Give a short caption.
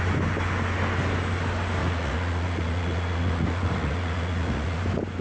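Steady low drone of a VIA Rail diesel locomotive idling at a station stop, heard at a distance.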